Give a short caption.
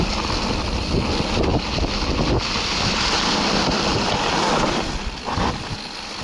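Mountain bike ridden over a muddy, leaf-covered trail: tyres rolling through wet leaves and mud, the bike rattling and knocking over bumps, with wind buffeting the camera microphone.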